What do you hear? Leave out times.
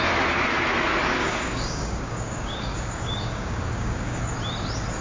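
Outdoor ambience of small birds giving short, repeated high chirps over a steady high insect drone.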